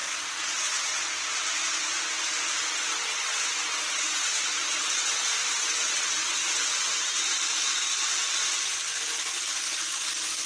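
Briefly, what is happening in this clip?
KATO N-scale model trains running on their track, the wheels and motors giving a steady high rolling hiss that swells louder.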